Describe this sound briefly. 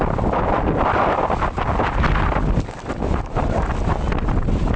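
Strong storm wind blowing across the microphone.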